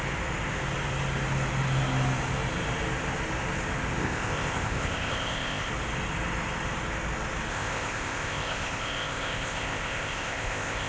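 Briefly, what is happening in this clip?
Heat gun blowing steadily as it heats window tint film on a car windscreen.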